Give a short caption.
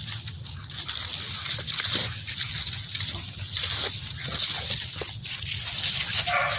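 A few short, wavering animal calls.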